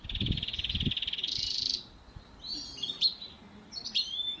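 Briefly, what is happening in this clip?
House finch × canary hybrid singing.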